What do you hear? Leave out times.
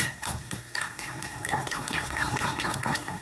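Metal spoon stirring watery yogurt in a glass bowl.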